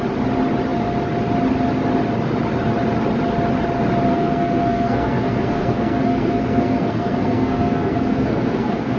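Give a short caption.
Steady hum and rushing air of a subway car's onboard equipment and ventilation.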